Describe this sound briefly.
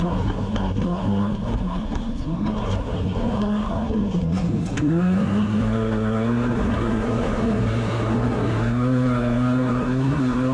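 Tuned Suzuki JB33 Jimny Wide engine, heard from inside the cabin, driven hard on a snow course. The revs stay high, drop sharply and climb again several times.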